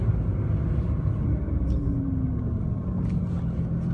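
Nissan GT-R R35's twin-turbo V6 running at low revs, heard from inside the cabin, with the engine note falling briefly about halfway through.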